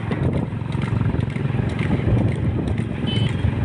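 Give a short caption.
Motorcycle engine running steadily at road speed, with wind and road noise.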